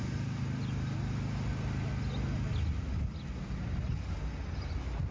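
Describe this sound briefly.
Wind buffeting the microphone, a loud, uneven low rumble.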